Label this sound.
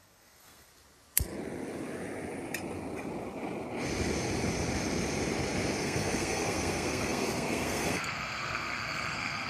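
wind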